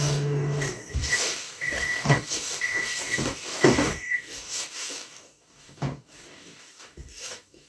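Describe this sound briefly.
Microwave oven running with a steady hum while it melts chocolate and butter.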